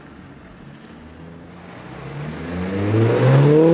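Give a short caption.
Audi R8's V10 engine.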